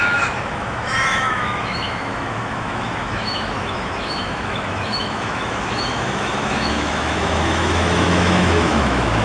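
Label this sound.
bird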